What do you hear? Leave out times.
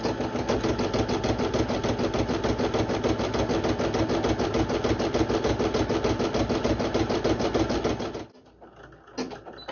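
Brother PE800 embroidery machine stitching a design into felt. A few separate clicks as it starts.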